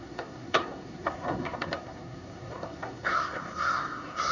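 A crow cawing several times in quick succession, the caws about half a second apart, starting a little over halfway through. Before that come a few sharp clicks.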